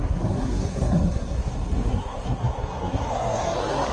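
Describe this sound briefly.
Wind buffeting the microphone of a camera on a moving bicycle, with cars passing on the highway beside the bike path.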